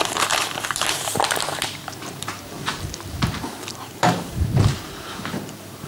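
Paper flour bag crinkling in quick crackles as its top is folded shut, then a single sharp knock about three and a half seconds in, followed by faint small ticks.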